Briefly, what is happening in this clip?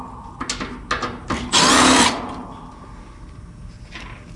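A cordless power driver running in short bursts, about ten of them, backing out the screws of an air-conditioning condenser's service panel, with a few knocks of the tool and panel between bursts.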